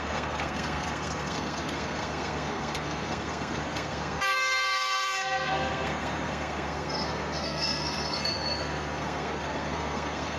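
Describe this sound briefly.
Diesel shunting locomotives running with a steady low engine drone.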